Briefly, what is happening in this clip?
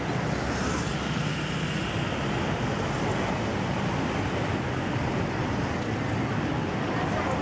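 Steady traffic noise from a busy city street, with cars and motorbikes running past.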